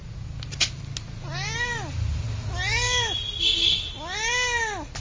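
Domestic cat meowing three times, each meow rising and then falling in pitch, with a short noisy burst between the second and third meows.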